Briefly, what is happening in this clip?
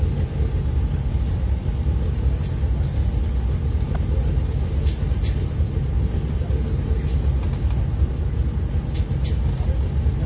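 Steady low rumble of a motor yacht's diesel engines idling while it lies stern-to at the quay during mooring, with a couple of faint ticks.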